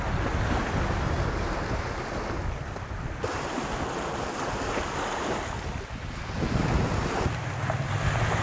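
Sea surf washing against the shore with wind buffeting the microphone: a steady rush with a low rumble. The sound changes abruptly about a third of the way in, and again near the end.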